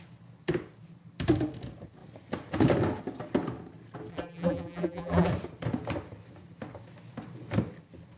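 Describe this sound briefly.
Plastic bowls and colanders being handled, knocked together and scrubbed with a sponge in a stainless steel sink: irregular knocks, clatter and rubbing.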